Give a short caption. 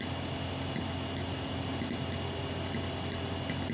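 Long fingernails tapping on a small square glass mirror, making clicky glassy taps.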